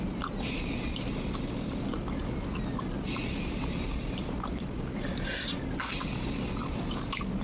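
Close-miked eating of spicy chicken feet: scattered wet smacks and clicks as the skin and meat are gnawed and sucked off the small bones, over a steady low background rumble.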